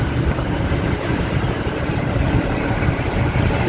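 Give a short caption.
Diesel engine of an Eicher coach bus running steadily at highway speed, with road noise, heard from inside the driver's cabin.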